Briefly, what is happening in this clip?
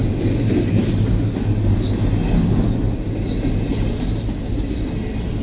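Double-stack intermodal freight train rolling past at close range: a steady rumble of steel wheels on the rails.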